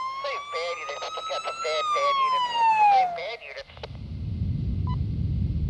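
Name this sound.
siren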